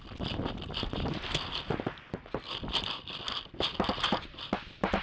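Paintball markers firing in irregular, rapid sharp pops during play, with the rustle and knock of the barrel-mounted camera being carried at a run.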